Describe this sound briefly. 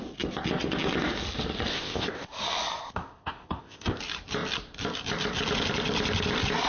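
Chef's knife chopping vegetables (celery, carrots) on a wooden cutting board.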